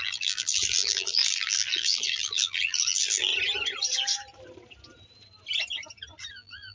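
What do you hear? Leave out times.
A flock of budgerigars chattering and chirping, a dense mass of high twittering calls.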